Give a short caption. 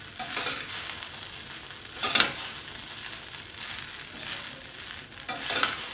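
Spatula stirring and scraping poha (flattened rice with fried potato) in a stainless steel pan, with a few louder scraping strokes over a steady faint sizzle of the mix frying on the gas flame.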